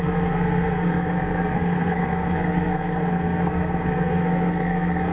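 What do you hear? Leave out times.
Powered parachute's engine and propeller running steadily in flight, a loud, even drone that holds one pitch throughout, heard close up from the aircraft's frame.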